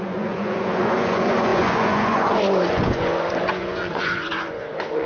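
A MINI Cooper S JCW race car approaching at speed into a hairpin and getting louder. Its engine note drops in pitch about halfway through, then holds as it takes the bend, with tyre squeal and a few sharp cracks.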